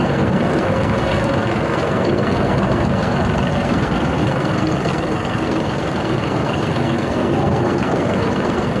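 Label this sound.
jet engine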